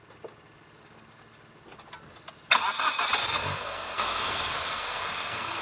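A car engine starting suddenly about two and a half seconds in and then running steadily; before it, only a few faint clicks.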